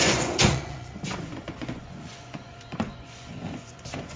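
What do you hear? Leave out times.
Kitchen handling noises around an open oven.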